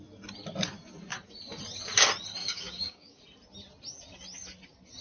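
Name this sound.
hammer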